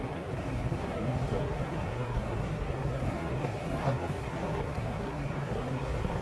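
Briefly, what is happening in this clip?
Car cabin noise while driving on snow-covered roads: the engine and tyres make a steady low rumble.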